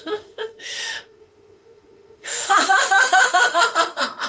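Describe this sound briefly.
A woman laughing.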